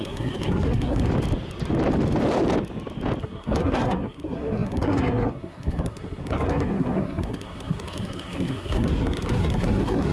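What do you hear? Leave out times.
Gusty wind blowing across the microphone: an uneven low rumble that swells and drops irregularly.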